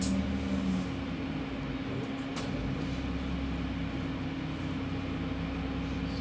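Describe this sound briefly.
Interior sound of a LiAZ 5292.67 city bus under way: the engine and drivetrain run with a steady low hum.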